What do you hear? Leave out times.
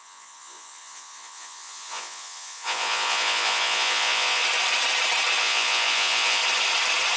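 Steam hissing from a live steam three-cylinder 0-8-4 garden railway locomotive with its boiler up to pressure.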